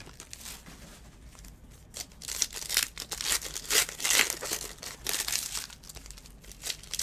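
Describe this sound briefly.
Foil wrappers of Panini Select Basketball trading-card packs crinkling and tearing as the packs are ripped open by hand, in irregular bursts.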